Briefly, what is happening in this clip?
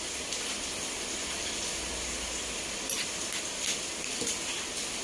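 A metal spoon and fork clinking and scraping against a ceramic plate as they cut into a giant bakso meatball in wet sauce, with scattered sharp clicks.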